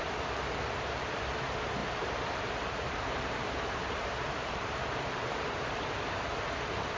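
Steady rush of a swollen river flowing over rocks and small rapids.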